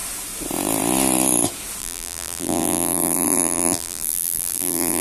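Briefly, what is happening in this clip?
Rough collie "purring".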